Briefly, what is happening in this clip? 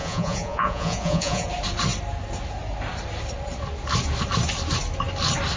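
Hand grinding stone rolled and rubbed back and forth over a wooden board, crushing wet herbs and spices into paste.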